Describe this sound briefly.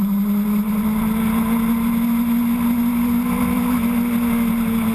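Motorcycle engine heard from on board while riding, its note rising and falling with the throttle and dropping back sharply a few times as the throttle closes or the gear changes.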